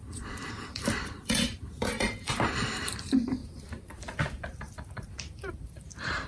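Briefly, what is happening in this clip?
Skin being peeled off a Japanese flying squid with fingers and a kitchen knife on a wooden cutting board: quiet wet, sticky clicks and squelches.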